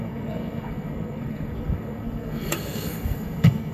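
Beer being poured quietly from a glass cylinder into a small sample glass. Near the end there are two short glass clinks, the second louder, as the glassware knocks together or is set down.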